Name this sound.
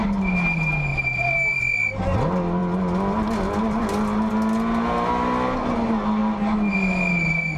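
rally car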